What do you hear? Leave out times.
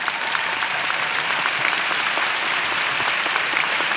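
Large crowd applauding.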